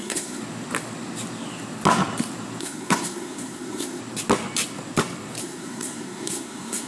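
Rubber basketball bouncing on a concrete driveway: a handful of sharp, irregularly spaced bounces, the loudest about one and a half seconds in, with lighter taps in between.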